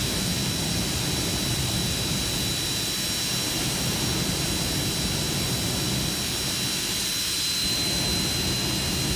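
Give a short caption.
Jet engine running steadily at high power.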